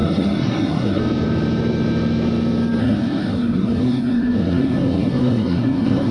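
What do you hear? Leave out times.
KiHa 120 diesel railcar's Komatsu engine accelerating under power.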